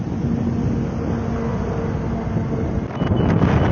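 Wind rushing over the microphone of a phone filming from a moving motorbike, over steady engine and road rumble. The wind noise swells louder about three seconds in.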